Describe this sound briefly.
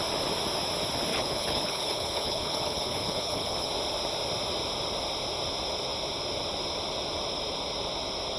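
Steady rushing hiss of air flowing over the Kairos II sounding rocket's airframe as it coasts upward after motor burnout, slowing from about Mach 1, heard through the onboard camera.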